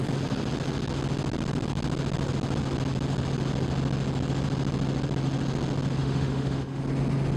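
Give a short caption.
Robinson R44 Raven II helicopter heard from inside the cabin.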